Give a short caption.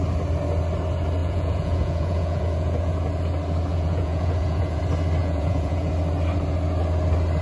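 Liebherr PR 746 crawler dozer pushing a load of earth with its blade: the diesel engine runs steadily under load, with the clatter of the steel tracks and a steady whine over the low engine hum.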